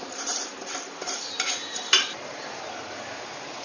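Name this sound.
pots and pans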